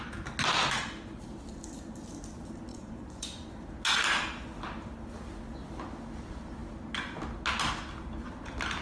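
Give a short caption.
Plastic play food and toy dishes knocking and clattering as they are handled and set down, in a scattering of separate sharp knocks at irregular intervals.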